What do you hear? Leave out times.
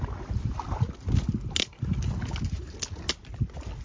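Dry twigs snapping and clicking as they are broken and laid into a stone fire ring, in sharp, irregular cracks over a soft rustle of dry leaves.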